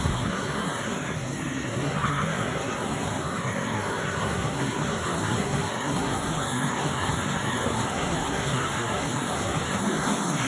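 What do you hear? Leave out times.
A steady rushing outdoor noise that holds at an even level throughout.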